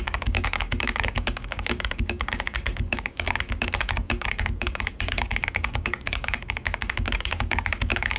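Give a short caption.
Continuous fast typing on a custom mechanical keyboard: a Lychee G80 with Krytox 105-lubed Gateron White Pro linear switches, lubed stabilizers, painter's tape mod and off-white XDA keycaps.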